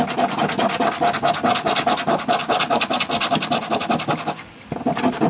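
A penny scraping the coating off the play area of a lottery scratch-off ticket in rapid back-and-forth strokes, with a brief pause about four and a half seconds in.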